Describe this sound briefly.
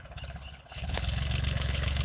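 Compact tractor's diesel engine running steadily as it pulls a tined cultivator through the soil.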